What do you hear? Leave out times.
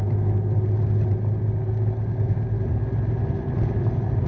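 Motorbike engine running at a steady cruising speed, with wind rumble on the microphone.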